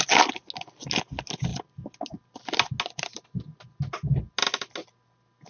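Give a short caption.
Foil wrappers of trading card packs being crinkled and torn open by hand, in three bouts of rustling and tearing with short crackles between them.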